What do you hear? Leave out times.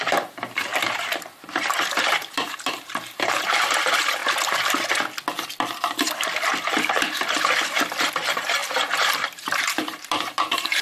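Wire whisk beating a thin egg, milk and flour batter in a bowl: fast, continuous scraping and clicking against the bowl, with a couple of brief pauses.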